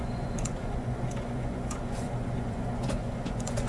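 Scattered, irregular clicks of typing on a computer keyboard, over a low steady hum.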